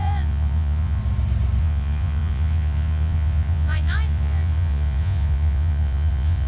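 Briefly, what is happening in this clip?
Diesel locomotives of a freight train approaching, their engines a loud, steady low rumble.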